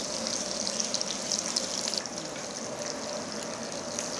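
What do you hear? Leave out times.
Beef intestines sizzling in a pan on a tabletop burner: a steady hiss with a faint crackle and a few light clicks.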